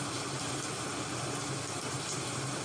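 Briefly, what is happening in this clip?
Ambience track of a wood fire crackling and rain falling.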